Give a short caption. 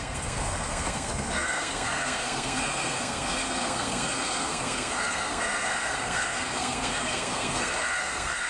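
JR East E657 series limited express electric train passing a level crossing at about 120 km/h.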